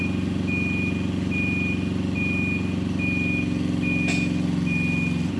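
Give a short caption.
Spider 18.90 Pro tracked spider lift running under hydraulic load as its boom is worked by remote control; the engine note dips and comes back several times as functions start and stop.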